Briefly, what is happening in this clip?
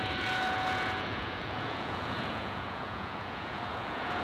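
Boeing 777's twin turbofan engines spooling up.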